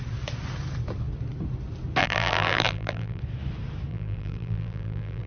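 Thin plastic bag rustling as it is pulled off a takeaway food container, with one loud crinkle lasting under a second about two seconds in, over a steady low hum.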